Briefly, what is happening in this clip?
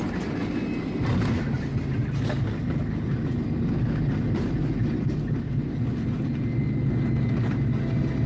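Jet airliner slowing down on the runway after touchdown, heard from inside the cabin.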